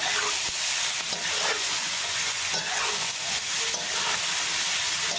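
Pork meat and pork intestines sizzling steadily in hot oil in a wok while being stirred, with scattered short scrapes from the stirring.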